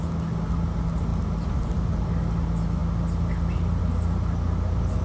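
Casino shuttle bus running along the road, heard from inside the cabin: a steady low engine drone with a held hum and road noise, and a few faint high squeaks.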